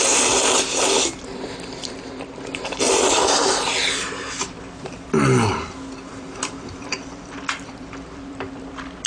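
Someone slurping Neoguri instant ramen noodles: two loud, hissy slurps, one at the start and one about three seconds in. A short hum comes about five seconds in, followed by quieter chewing with small mouth clicks.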